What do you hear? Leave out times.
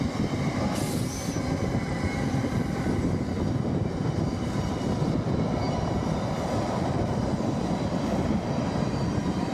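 Freightliner Class 66 diesel locomotive.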